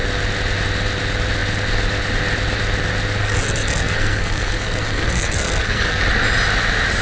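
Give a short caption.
Yamaha XJ6 Diversion's 600 cc inline-four engine running steadily under way, mixed with wind and road noise.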